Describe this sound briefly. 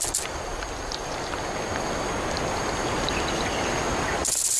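Rattlesnake shaking its tail rattle in warning.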